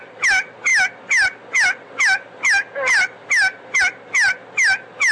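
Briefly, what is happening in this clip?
See-see partridge calling.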